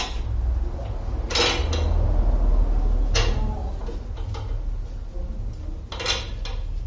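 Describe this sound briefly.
Scattered metallic clinks and knocks as parts of a motorcycle are handled, over a steady low rumble.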